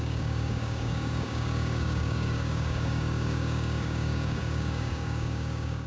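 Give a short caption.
Honda BF5 four-stroke outboard motor running steadily at cruising speed, driving a small inflatable boat.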